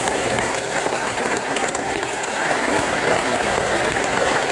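A large audience of several hundred applauding, dense, steady clapping.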